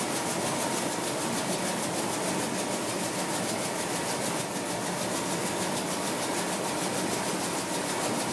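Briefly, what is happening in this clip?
Industrial nut roasting machine running: a steady, even machine noise with a constant high tone through it.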